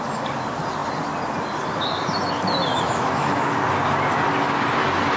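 A few short, high bird chirps around the middle, over a steady outdoor background hiss that slowly grows louder toward the end.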